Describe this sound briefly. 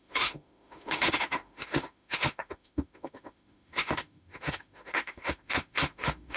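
Kitchen knife chopping a carrot on a plastic cutting board: a long run of short, sharp taps of the blade striking the board, irregularly spaced.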